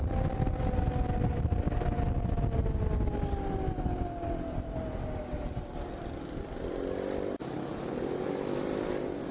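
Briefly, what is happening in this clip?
Motorbike riding sound from a Yamaha X-Ride automatic scooter in city traffic: the engine running under wind noise, its note slowly falling as the bike slows and the wind noise easing.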